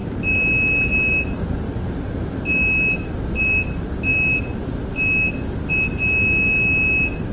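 Multimeter's audible continuity tester sounding a high, steady beep that breaks on and off about eight times, in uneven lengths, as the probes make and lose contact on the starter motor's winding terminals. The longest beep comes near the end. Each tone signals a closed circuit through the windings.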